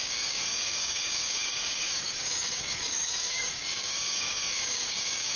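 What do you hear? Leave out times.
Electric meat grinder running under load as bacon fat is fed through it: a loud, steady high whine that dips slightly in pitch now and then.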